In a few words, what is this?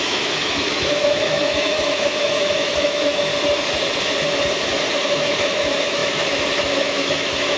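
blender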